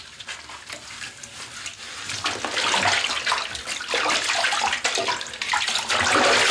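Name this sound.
bathwater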